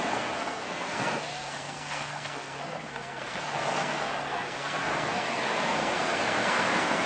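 Mediterranean surf breaking and washing up a sand beach: a swell near the start, then a longer one building to its loudest just before the end.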